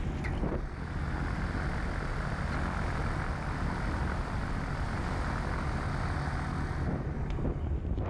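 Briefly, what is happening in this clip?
AutoGyro MTOsport gyroplane's engine and pusher propeller running steadily at low taxi power.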